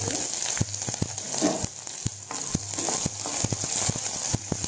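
Chopped onions frying in hot mustard oil in a kadai: a steady sizzle with many sharp crackles throughout.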